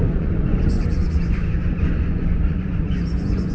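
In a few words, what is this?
insect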